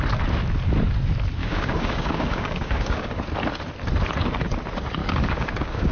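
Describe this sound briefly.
Mountain bike riding down a rough, rocky trail: heavy wind buffeting on the camera microphone, with frequent knocks and rattles from the bike and tyres over rough ground.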